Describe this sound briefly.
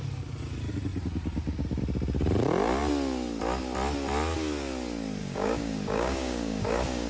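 Kawasaki Ninja 250R's parallel-twin engine through an FMF Apex exhaust, warm, revved from idle in five long rises and falls of pitch. It settles back to idle briefly.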